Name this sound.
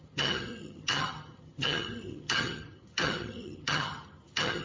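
rhythm strikes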